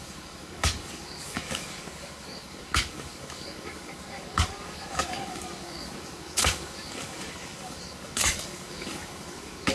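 Repeated sharp strikes of a hand tool, roughly one every two seconds, with a few lighter knocks in between. A short high-pitched call sounds near the end.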